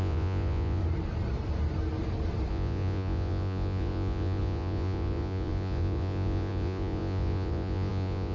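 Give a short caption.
Steady low drone of a truck's engine heard inside the cab while cruising on the highway.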